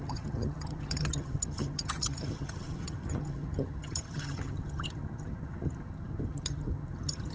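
Steady low rumble of wind on the microphone and water lapping against a kayak, with scattered small clicks and knocks from the boat and fishing gear.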